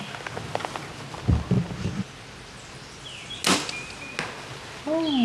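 A compound bow shot about three and a half seconds in: one sharp, loud crack of the string release, followed under a second later by the fainter knock of the arrow hitting the distant foam 3D target.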